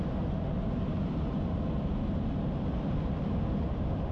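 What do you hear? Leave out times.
Steady wind noise rushing over the microphone of a camera on a moving bicycle, mixed with tyre and road noise on asphalt. It is a continuous low noise with no breaks.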